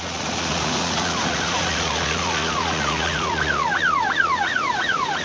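Jasse 998 combine harvester running steadily while harvesting paddy in second gear, a low engine hum under the noise of the machine. From about a second in, a rapid series of falling high-pitched sweeps, about four a second, grows louder and stops near the end.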